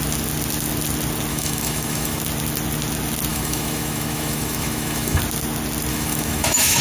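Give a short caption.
Oil sizzling steadily in a kuzhi paniyaram pan on the stove, a fine continuous crackle.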